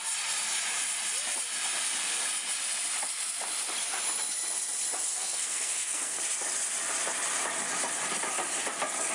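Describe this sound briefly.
Steam locomotive passing at close range, with a loud, steady hiss of escaping steam.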